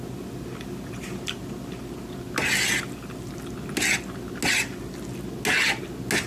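A metal fork scraping and clicking against a plate as it twirls angel hair pasta: one short scrape about two and a half seconds in, then several sharp clicks.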